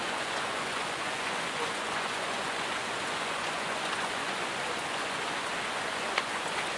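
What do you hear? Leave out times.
Steady rain falling on jungle leaves, an even hiss with scattered sharper drop ticks.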